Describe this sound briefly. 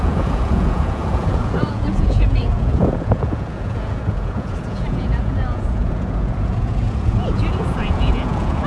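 Steady road and engine noise of a moving car with wind rushing across the microphone.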